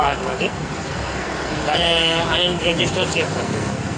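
Voices speaking in two short stretches over a steady background of road vehicle noise.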